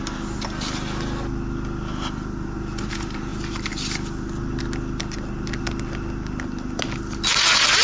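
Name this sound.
cordless drill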